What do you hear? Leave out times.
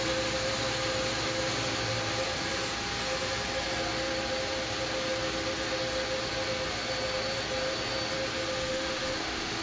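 Fadal VMC4020HT vertical machining center running, giving off a steady whir with several held tones over an even hiss.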